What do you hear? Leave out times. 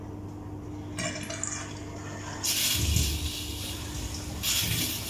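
Water gushing in two spells.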